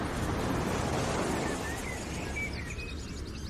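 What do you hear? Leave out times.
Outdoor nature ambience.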